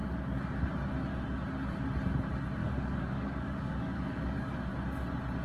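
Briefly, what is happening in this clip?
Komatsu hydraulic excavator's diesel engine running as it digs, a steady low rumble.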